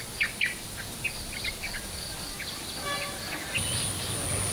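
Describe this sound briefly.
Small birds chirping and tweeting in short scattered calls, over a low steady background rumble and a faint high-pitched pulse repeating evenly.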